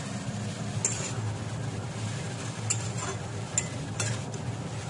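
Chopped banana flower and potatoes sizzling in hot oil in a metal kadai, stirred with a metal spatula that clacks sharply against the pan four times.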